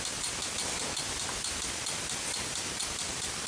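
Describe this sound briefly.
Bulgogi beef frying on an electric hot plate.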